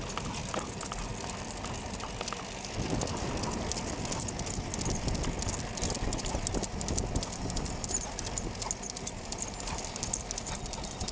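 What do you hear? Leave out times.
Riding noise from a recumbent bicycle moving at about 12 mph: a steady low rumble of wind and road noise, with a hiss, crossed by many quick clicks and rattles.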